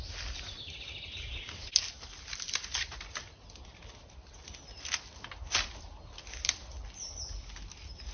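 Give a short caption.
Dry reed stalks rustling with scattered clicks as bundles of reeds are handled and laid against a wooden pole frame, with faint bird chirps in the background.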